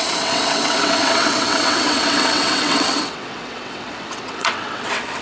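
HOn3 brass K-27 model steam locomotive running on 3 volts straight from a battery, its Maxon 7-pole coreless motor and gear train giving a steady high whine. The whine stops suddenly about three seconds in, and a single light click follows a little over a second later.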